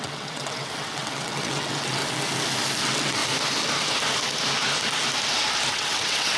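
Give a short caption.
OO-scale model trains running past close by.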